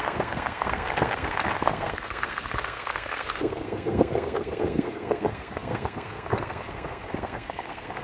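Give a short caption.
Steady rush of road and wind noise from a moving car.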